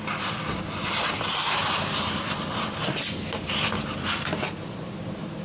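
Stiff sheets of handmade egg-carton paper rustling and rubbing against each other as they are handled, followed by a few light ticks and scrapes.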